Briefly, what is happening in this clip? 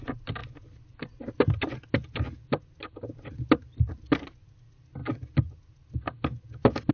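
Barn owls and their owlets flapping and shuffling in a nest box.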